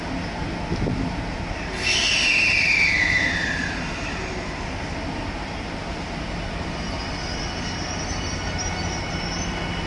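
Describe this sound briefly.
A JR 383 series electric limited-express train pulls away from the platform, its motors whining in rising tones as it gathers speed.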